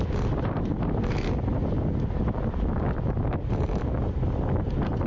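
Wind buffeting the microphone of a handlebar-mounted camera on a moving road bike: a loud, steady rush of noise.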